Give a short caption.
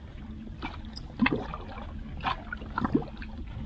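Water lapping and gurgling against the hull of a small outrigger boat, with scattered small splashes and knocks, over a faint low steady hum.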